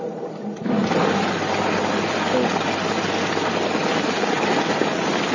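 Akari washing machine's wash tub running, its motor and pulsator churning water and clothes with a steady noise that starts about half a second in.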